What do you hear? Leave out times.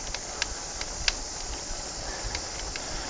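Steady, high-pitched buzzing of a cicada chorus over low wind and road rumble from a moving bicycle, with a few faint clicks.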